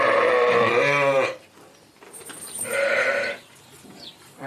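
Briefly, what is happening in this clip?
Sheep bleating.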